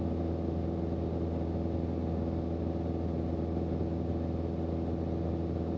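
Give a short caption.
Steady, unchanging drone of the Grumman AA-5B Tiger's four-cylinder Lycoming O-360 engine and propeller in level cruise, heard from inside the cockpit.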